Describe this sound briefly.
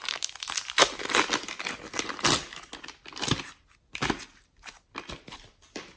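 Hands squeezing, folding and stretching soft foam clay and glossy slime: irregular sticky clicks and crackles.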